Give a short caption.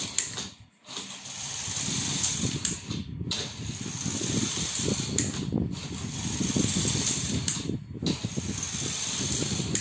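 Motor-driven knitting machine carriage clattering along the needle bed, pulled by a DC motor under joystick control.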